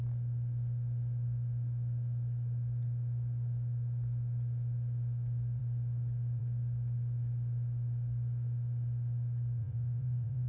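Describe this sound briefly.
Steady low hum, one even tone with faint overtones, with a few faint clicks scattered through it.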